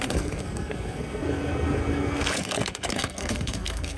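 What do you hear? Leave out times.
Plastic toy cars cracking and snapping under a car tyre as it rolls over them, in about ten sharp bursts spread through, over the low rumble of the car's engine running.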